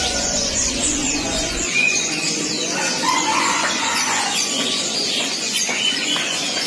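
Chorus of many caged songbirds, canaries among them, chirping and trilling all at once in dense, high, rapid phrases.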